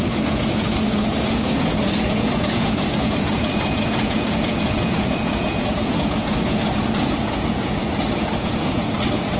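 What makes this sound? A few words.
diesel locomotive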